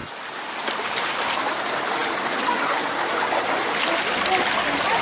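Running water of a small stream or channel, a steady rushing trickle that grows louder over the few seconds.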